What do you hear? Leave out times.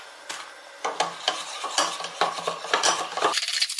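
Wire whisk stirring thickener powder into cold water in a small bowl. It taps irregularly against the bowl.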